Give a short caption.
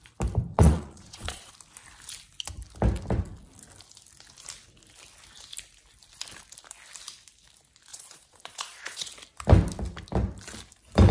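Hands squishing and kneading glossy slime in a glass bowl.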